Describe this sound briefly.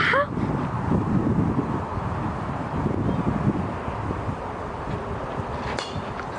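Indistinct kids' voices over a steady low rumbling noise.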